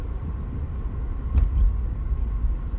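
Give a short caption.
Jet airliner engines heard across the airfield.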